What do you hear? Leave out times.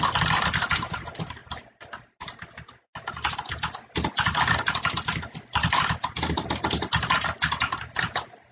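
Rapid typing on a computer keyboard: quick runs of key clicks in bursts.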